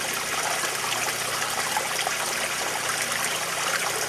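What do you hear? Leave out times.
Water trickling and running steadily, as from a small spring-fed stream.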